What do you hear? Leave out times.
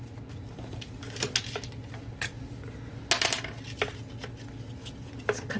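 Small clicks, taps and paper rustles from craft tools and paper being handled on a work table.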